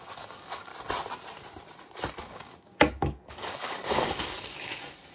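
Cardboard and paper packaging of a tablet case rustling and crinkling as the box is opened and the case pulled out, with one sharp knock about three seconds in.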